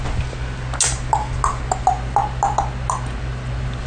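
Buttons on a VoiceLive vocal effects unit being pressed: a quiet run of about nine light clicks over two seconds, starting about a second in, over low room hum.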